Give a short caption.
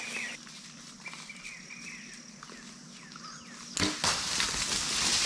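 A Mathews Phase 4 compound bow is shot.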